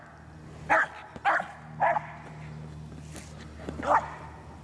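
American Eskimo Dog barking at play with a ball: short single barks, three in quick succession about a second in, then a pause and one more near the end.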